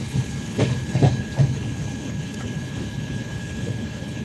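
Passenger train coach rolling on the track, heard from inside by the door: a steady low rumble of the wheels, with a few louder knocks about a second in.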